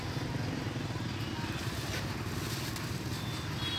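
A small engine running steadily with a fast, even low throb.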